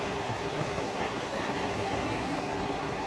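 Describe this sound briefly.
Black Sea surf breaking and washing up a sandy beach.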